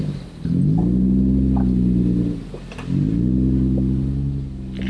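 Off-road vehicle engine working under throttle on a rock trail: its pitch climbs and slowly sags in two long swells, each cut short by a brief drop as the throttle is lifted, with a few light clicks.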